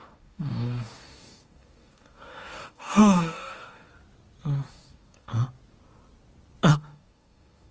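A man's wordless vocal sounds: two drawn-out sighing groans with falling pitch, then three short grunts spaced about a second apart.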